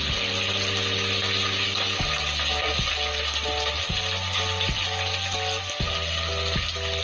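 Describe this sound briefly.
Sliced onions and green chillies sizzling steadily in hot oil in a clay pot.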